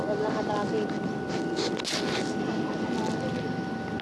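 Voices talking in the background, with a sharp click or knock about halfway through. A faint steady high hum runs underneath.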